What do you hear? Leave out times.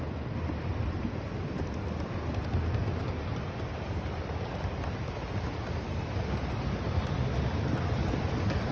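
Three-rail O-gauge model trains running on the layout's track, a steady rolling rumble and whir of wheels and motors.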